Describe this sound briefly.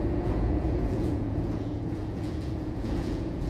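Scania K230UB city bus's diesel engine idling steadily with a held hum, heard from inside the cabin.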